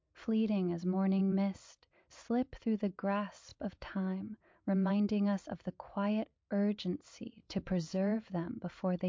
Speech > Solo speech
Memories Poem 2
A short poem about the need to preserve memories
female, human, memories, poem, vocal, voice